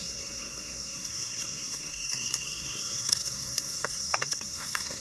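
Steady high-pitched chirring of insects in the background, with a brief bird chirp at the start and a few light clicks and taps from handling the food on a clay plate.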